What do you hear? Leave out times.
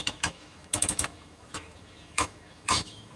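Irregular sharp clicks and taps from a hand driver working loose the 10 mm bolt that holds an ignition coil on top of the engine, a few of them coming in quick clusters.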